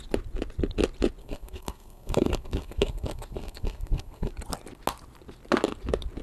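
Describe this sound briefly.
Close-miked biting and chewing of smoked eko, a baked edible clay: many sharp, brittle cracks as pieces are bitten off, with softer grinding chews between them.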